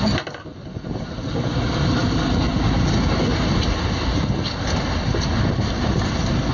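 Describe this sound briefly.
Steady low rumble of a boat at sea with wind buffeting the microphone.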